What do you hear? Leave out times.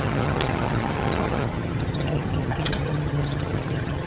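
Scattered light clinks over a steady low hiss.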